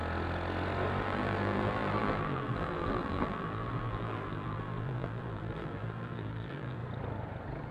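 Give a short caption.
Motorcycle engine under way, its note repeatedly climbing under throttle, dropping at each gear change and holding steady while cruising, over a steady rushing noise from riding.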